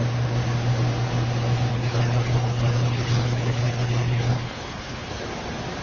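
A steady low electrical hum over a constant fan-like noise; the hum cuts off suddenly about four and a half seconds in, leaving the noise.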